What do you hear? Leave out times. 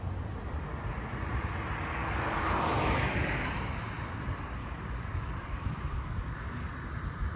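A car driving past close by.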